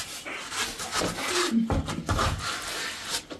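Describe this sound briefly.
Steel trowel scraping and smoothing wet mortar on a window sill, in irregular strokes with a few short knocks.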